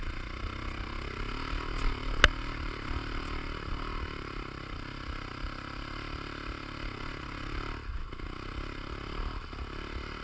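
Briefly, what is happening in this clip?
Trials motorcycle engine running along a rough trail, its pitch rising and falling with the throttle.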